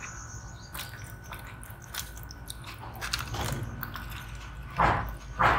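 Pacman frog giving a run of short croaks, about two a second, starting near the end, after a few faint clicks and taps from the plastic tubs.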